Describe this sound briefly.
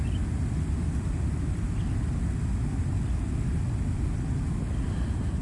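Strong wind on the action camera's microphone: a steady, loud, low rumble with no break.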